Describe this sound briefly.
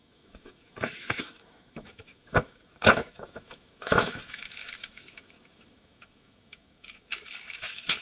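Old cloth-bound hardback books being handled: paper pages rustling as they turn, with intermittent soft clicks and a few sharper knocks as covers close and books are picked up.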